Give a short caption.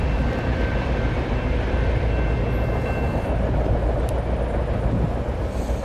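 Train rolling past close by with a loud, steady rush of wheels on rail.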